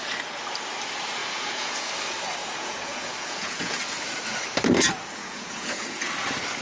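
Steady hiss of rain on a parked car, heard from inside the cabin, with one short loud noise about four and a half seconds in.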